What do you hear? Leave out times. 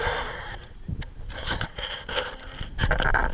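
Crunching and scraping in deep powder snow, with clothing rustling, in several short bouts.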